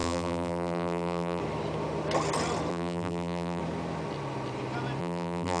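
A vehicle engine running steadily at low revs, its pitch rising and falling a little, with a few short sharp noises about two and a half and five and a half seconds in.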